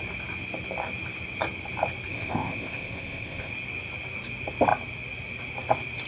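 A steady, high-pitched chorus of night insects such as crickets, with a few short, soft gulps as juice is swallowed from a glass.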